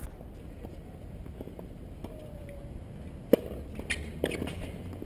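Tennis racket striking a ball with a sharp pop a little past halfway through, among several lighter knocks on the hard court.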